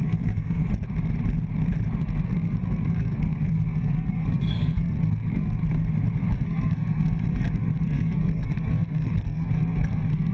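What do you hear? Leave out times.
Steady low wind rush buffeting a GoPro's microphone on a road bike's front mount, from riding at race speed in a pack.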